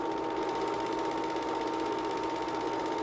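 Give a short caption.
Film projector running: a steady mechanical whirr with a fast, even clatter and a constant two-note hum.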